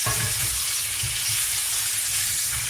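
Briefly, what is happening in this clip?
Boiled potatoes frying in hot oil in a wok, a steady sizzle, with a wooden spatula knocking and scraping against the pan a few times as they are stirred.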